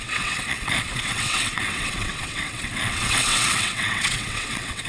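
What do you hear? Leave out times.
Wind rushing over the camera's microphone while skiing downhill, mixed with the hiss and scrape of skis sliding on the snow.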